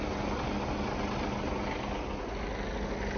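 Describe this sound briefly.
Mercedes-Benz Actros 2445 tractor unit's 12.8-litre straight-six diesel idling steadily.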